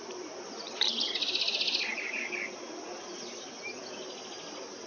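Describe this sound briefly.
Steady high-pitched insect chorus.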